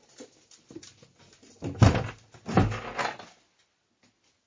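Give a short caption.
Dogs scuffling at play.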